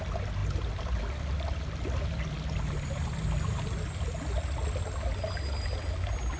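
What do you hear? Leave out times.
A small rocky creek trickling faintly and steadily.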